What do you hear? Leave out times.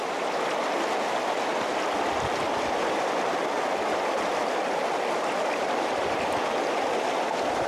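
Fast-flowing river current rushing steadily over riffles.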